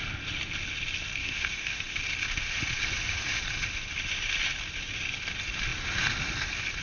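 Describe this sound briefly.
Skis sliding and scraping on packed snow: a steady hiss that swells several times as the skier turns.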